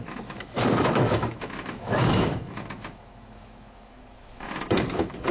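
Stihl chainsaws being set down and shifted in a pickup truck bed: a series of hard knocks and clunks, the loudest about two seconds in, with a quick cluster of smaller knocks near the end.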